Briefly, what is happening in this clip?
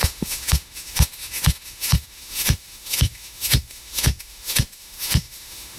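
Wooden tent stake being hammered into snow-covered ground.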